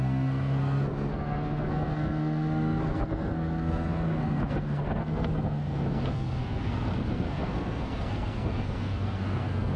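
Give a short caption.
Mercury 25 hp two-stroke outboard motor running on a jon boat.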